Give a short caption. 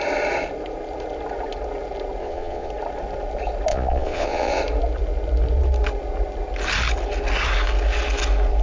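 Underwater ambience recorded through a camera's waterproof housing on a breath-hold spearfishing dive.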